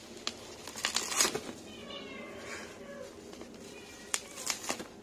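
Plastic bubble-wrap courier mailer being handled and torn open at its taped seam: crinkling, with sharp crackles about half a second in and again near the end. Thin, wavering high-pitched cries come in between.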